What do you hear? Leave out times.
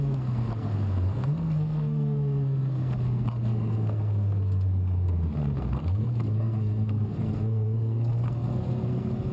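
Race car engine heard loud from inside the stripped, gutted cabin, pulling hard through the gears.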